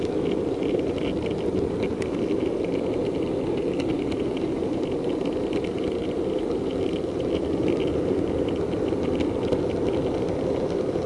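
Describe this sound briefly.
Model diesel multiple unit running along the track: a steady whirring rumble with light, irregular clicking over it.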